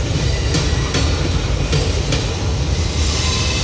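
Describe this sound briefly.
Freight train rolling by.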